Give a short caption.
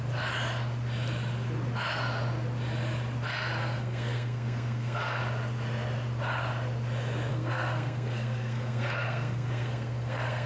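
A woman breathing hard with exertion, close to a body-worn microphone.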